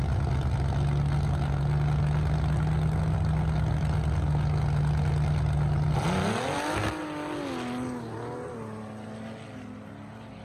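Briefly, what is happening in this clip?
Modified Jeep Cherokee engines held at high revs, steady and loud.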